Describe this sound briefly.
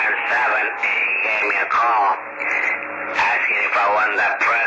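A man's voice received over a CB radio on lower sideband, coming through the radio's speaker thin and narrow-band, with the top end cut off.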